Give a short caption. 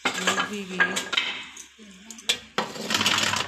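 Metal kitchenware clinking and clattering around an iron tawa and steel dishes.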